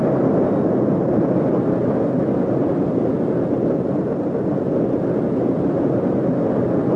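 Jet aircraft engines, a loud, steady rushing noise with no distinct tone.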